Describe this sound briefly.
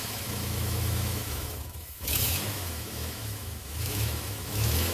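1998 Dodge Dakota engine running at idle with its serpentine belt and pulleys turning, run to check the newly replaced water pump and belt.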